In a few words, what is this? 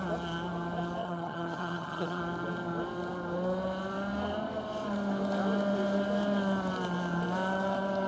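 model boat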